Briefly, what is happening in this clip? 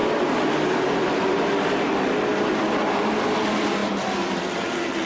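A field of dirt-track race trucks running at speed around the oval: several engines overlap in a loud, steady blare, their pitches drifting up and down as the trucks go through the turns.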